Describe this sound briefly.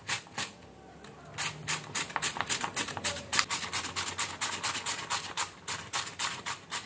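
Raw potato grated by hand on a flat steel-bladed grater.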